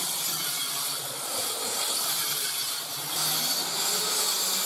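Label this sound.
machine noise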